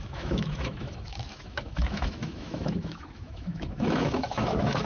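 Knocks and clatter of gear being handled on a small fishing boat: plastic bucket, tub and aluminium cookware, with one heavy thump about two seconds in and a louder, noisier clattering stretch near the end.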